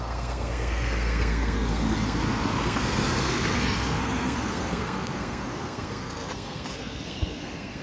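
A car driving past, growing louder to a peak about three and a half seconds in and then fading away.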